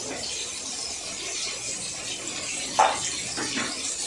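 Onions and herbs frying in hot oil in a large cooking pot, a steady sizzle, with a sharp knock about three seconds in and a couple of lighter clicks just after.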